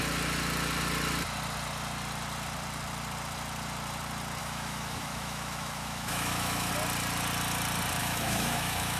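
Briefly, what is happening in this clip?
Blackstone 8.5 kW portable generator's engine running steadily at constant speed. Its level and tone jump abruptly a few times.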